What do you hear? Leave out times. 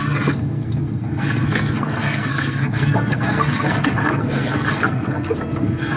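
A boat's motor humming steadily at low speed, with water trickling and lapping against the hull and scattered light clicks.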